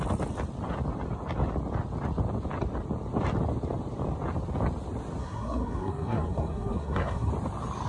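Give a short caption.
Wind buffeting the microphone of a riding motorbike over the low noise of the bike and road.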